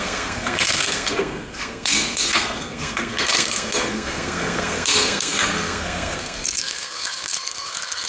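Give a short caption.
Hand ratchet wrench clicking and its socket clinking metal on metal as bolts are turned in the cylinder head of a Subaru EJ22 boxer engine, in sharp, irregular clicks.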